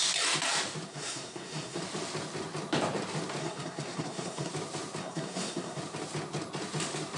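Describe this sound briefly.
Computerized embroidery machine (CNY E900) stitching, its needle running in a fast, even rhythm while the embroidery unit moves the hoop.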